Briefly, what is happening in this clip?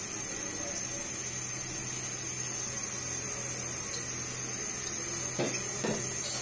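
Steady low room hum.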